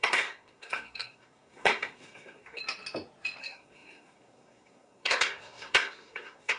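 Small metal bolts and spacers clinking and tapping as they are picked up and set down on a folding table, in scattered clusters of sharp clicks that ring briefly, with a lull about three and a half to four and a half seconds in.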